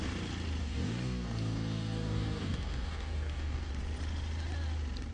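BMW F800GS parallel-twin motorcycle engine running at low speed. The revs rise briefly about a second in, then the engine runs steadily, and it drops away just before the end.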